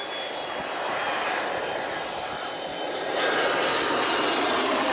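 The two Rolls-Royce Dart turboprop engines of a Hawker Siddeley Andover C1 running as it moves along the runway. The engine noise grows louder, with a clear step up about three seconds in.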